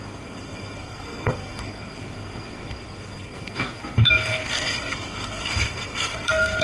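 Plastic salad servers tossing leafy salad in a bowl: the leaves rustle and the servers clink against the bowl, which rings briefly at each knock. The loudest clink comes about four seconds in, with more near the end; a single sharp click sounds about a second in.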